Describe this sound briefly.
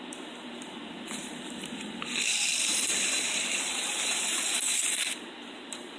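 Slot car running on a 1967 Revell Hi-Bank Raceway track: its small electric motor hums steadily, with scattered sharp clicks.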